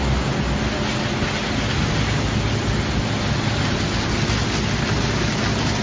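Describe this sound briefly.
Automatic car wash tunnel running.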